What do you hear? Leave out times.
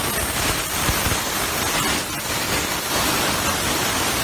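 CNC plasma torch cutting a metal tube.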